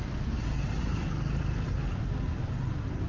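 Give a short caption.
Street traffic.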